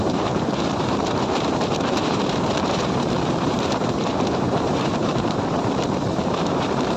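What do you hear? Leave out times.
Passenger train running at speed, heard from an open coach doorway: a steady rushing noise of the wheels on the track mixed with wind buffeting the microphone.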